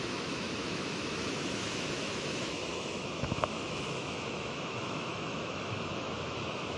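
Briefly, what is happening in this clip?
The Marsyangdi River rushing over a boulder-strewn bed as a steady, unbroken wash of water noise.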